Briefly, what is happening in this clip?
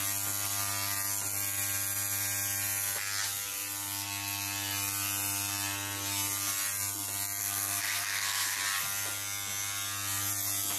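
Corded electric hair clippers buzzing steadily while cutting short hair, with brief louder moments as the blades pass through it.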